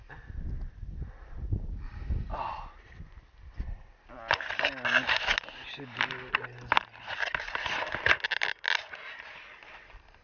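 Indistinct voices over wind rumbling on the microphone. Near the end comes a quick run of scrapes and clicks as the camera is handled and turned around.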